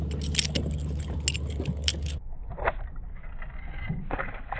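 Sharp metal clicks and light rattling of fishing pliers working a hook free from a hooked fish at the boat's side, over a low steady hum. About two and a half seconds in, the hum and the sharp clicks stop abruptly. After that come scattered soft knocks and one thump near the end.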